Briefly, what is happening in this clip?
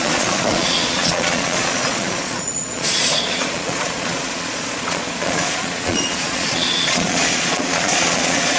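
Automated side-loader garbage truck working at the curb: its diesel engine runs under load while the hydraulic arm lifts and dumps trash carts, with a few short air-brake hisses.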